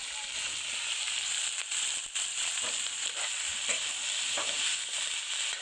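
Diced pork sizzling in hot woks, with a metal spatula scraping and knocking against the wok several times from about two seconds in as the meat is stirred.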